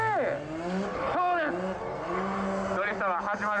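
Drift car cornering on a steady circle: a high, steady tire squeal drops away about half a second in. After that the engine revs rise and fall as the car slides, with more tire noise.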